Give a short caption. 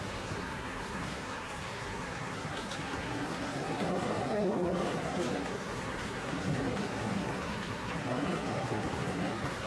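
Steady heavy rain falling on a roof.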